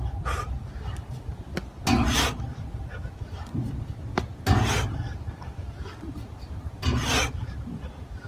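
A man's forceful breaths during muscle-ups and pull-ups on a bar, four sharp exhalations about two and a half seconds apart, over a low rumble of wind on the microphone.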